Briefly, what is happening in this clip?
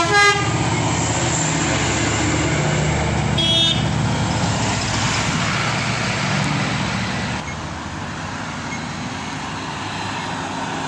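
A procession of lorries and a coach driving past one after another, their diesel engines running.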